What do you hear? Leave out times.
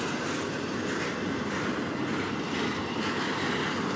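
Double-stack intermodal freight train's well cars rolling past close by: a steady rumble of steel wheels on rail with scattered wheel clacks.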